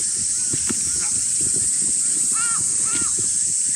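A crow cawing: a couple of faint caws about half a second in, then two clearer caws about two and a half seconds in, over a steady high hiss.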